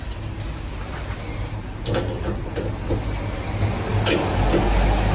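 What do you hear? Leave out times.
A few sharp clicks and taps of metal fittings as a filling-loop hose with a pressure gauge is hand-fitted to valves on copper boiler pipework.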